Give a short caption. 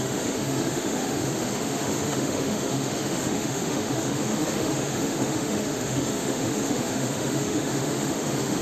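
Small waterfall pouring into a rock pool: a steady, even rush of falling water.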